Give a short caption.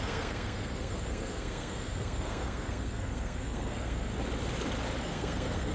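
Wind rumbling on the microphone over the steady wash of small waves on the beach, the surf swelling a few times.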